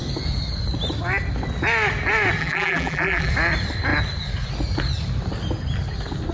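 A duck quacking in a run of about seven quacks, roughly two a second, starting about one and a half seconds in, loudest in the middle and fading toward the end.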